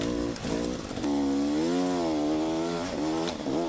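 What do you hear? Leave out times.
Off-road dirt bike engine running under load on a trail, its pitch rising and falling quickly as the throttle is worked.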